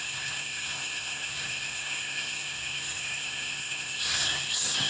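Brushless Emax 2205S motors of an FPV quadcopter spinning on the bench without propellers, a steady high whine. Two short rushes of noise come near the end.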